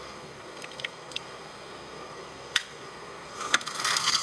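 Metal spoon clinking and scraping against a pressure cooker and a steel plate as boiled taro roots are scooped out: a few light taps, one sharp clink partway through, and a short flurry of scraping clinks near the end.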